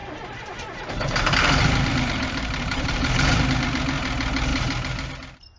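An engine running, growing louder about a second in and holding there, then cut off abruptly near the end.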